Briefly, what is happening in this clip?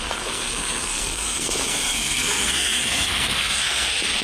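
Car tyres hissing on a rain-soaked road, swelling and fading as several vehicles pass one after another over a steady rain wash. A low rumble runs under the last pass.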